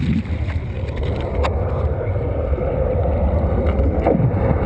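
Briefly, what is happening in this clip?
Churning, bubbling water heard from under the surface.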